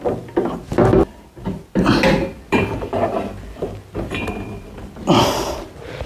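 A rack-mount power amplifier's metal chassis sliding and knocking against a metal equipment rack as it is fitted in: a run of scrapes and clunks, the loudest about a second in and again about five seconds in.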